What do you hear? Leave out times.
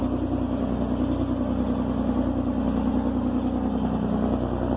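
Riverboat engine running steadily as a low drone, with river water rushing and splashing against the wooden hull in rough waves.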